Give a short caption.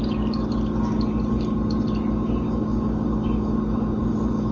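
Chai tea dripping and trickling from a hand-squeezed cheesecloth into a ceramic mug.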